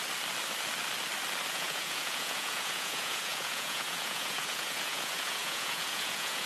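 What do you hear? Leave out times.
Heavy rain falling steadily.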